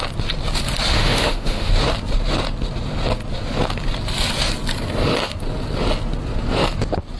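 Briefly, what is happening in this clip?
Crunchy white crushed ice bitten and chewed, a dense run of crackling crunches and sharp snaps.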